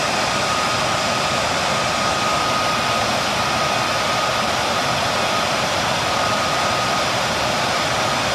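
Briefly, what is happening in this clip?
Dell PowerEdge M1000E blade chassis cooling fans running loudly with a steady rushing noise and a faint whine.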